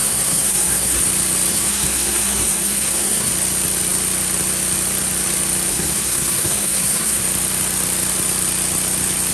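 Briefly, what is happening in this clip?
Wood-Mizer LX150 portable band sawmill running steadily, its engine driving the band blade as it cuts along a log, with a constant high whine over the engine.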